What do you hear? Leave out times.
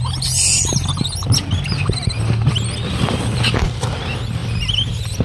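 Dry straw and paper packing rustling and crackling as an apple box is unpacked by hand, with scattered sharp taps and knocks.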